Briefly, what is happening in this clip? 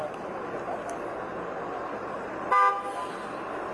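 Body-camera audio of a city intersection at night.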